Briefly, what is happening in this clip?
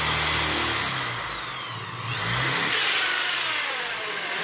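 Electric drill with a hole saw cutting into a very hard sonokeling (Indonesian rosewood) plank: a steady motor whine whose pitch sags and recovers as the saw bites into the wood.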